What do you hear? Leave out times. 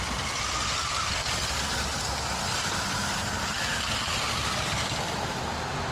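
New Bright Slide Winder remote-control car running, with its motors whirring steadily as its roller-studded wheels churn through snow. The wheels struggle for grip, since the design is not good for snow.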